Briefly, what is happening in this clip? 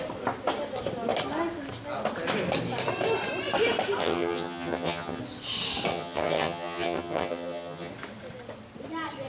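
Wooden chess pieces being set down on boards and chess clock buttons being pressed during blitz games: many sharp, irregular clicks and knocks.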